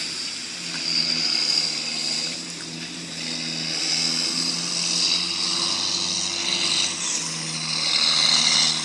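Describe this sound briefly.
John Deere 7710 tractor's six-cylinder diesel engine running steadily under load, with the rush of a front cultivator and rear seedbed combination working through dry soil.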